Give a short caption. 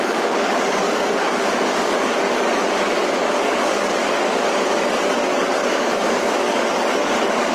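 Steady machinery noise from a waste sorting line's conveyors and drives: a constant loud hiss with a faint, even hum, unchanging throughout.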